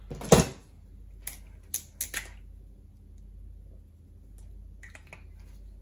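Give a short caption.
Handling noise at a wooden worktop as wire is worked by hand.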